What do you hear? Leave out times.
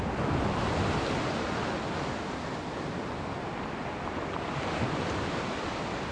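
Sea surf washing on the shore.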